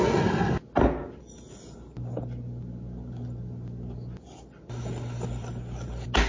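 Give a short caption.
Kitchen baking sounds over a steady low hum.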